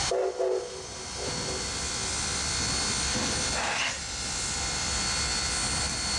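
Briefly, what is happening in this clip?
Canadian Pacific 4-6-2 steam locomotive hissing steadily as it gets under way and rolls slowly closer.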